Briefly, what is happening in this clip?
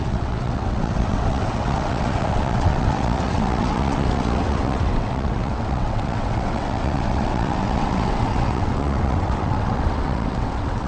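Road traffic on a wet street, tyres hissing.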